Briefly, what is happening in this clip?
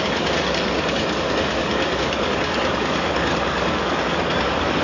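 Container train's freight cars rolling past: a steady rumble of wheels on rail, with a few faint sharp clicks.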